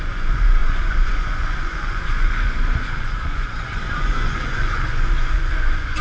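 Uneven low rumble of wind buffeting an action-camera microphone over steady background noise.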